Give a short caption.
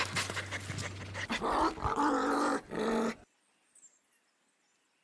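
A dog panting quickly.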